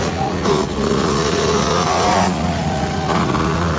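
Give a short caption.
Dirt bike engines revving and running on a muddy motocross track, their pitch rising and falling unevenly, over a continuous engine drone.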